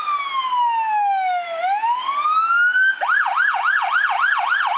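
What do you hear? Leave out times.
Emergency vehicle siren changing patterns. It opens with steady horn-like tones.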